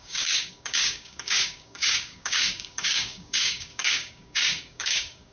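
Hand-twisted spice grinder cranked over raw chicken cutlets, a rhythmic run of about eleven short grinding crunches, roughly two a second, starting about half a second in.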